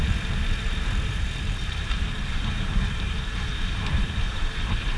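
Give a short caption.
Wind buffeting the microphone as a bicycle rolls along an asphalt trail, a shifting low rumble over a steady hiss of tyre and riding noise.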